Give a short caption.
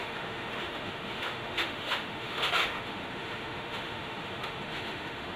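A few short clicks and rustles from hands tying and tugging fishing line on a seed-bead bracelet worn on the wrist, over a steady low hiss.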